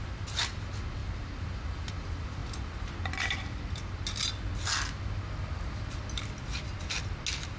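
Steel hand trowel scraping and clinking on concrete as it scoops loose cold-patch asphalt and drops it into a driveway expansion joint: scattered short scrapes and the rattle of the loose granular mix, the loudest near the end, over a steady low rumble.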